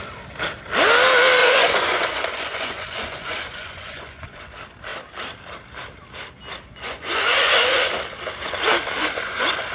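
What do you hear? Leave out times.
Radio-controlled snowmobile running over snow: its electric motor whines up and down in pitch in several short bursts of throttle, over a steady rapid rattle from the track.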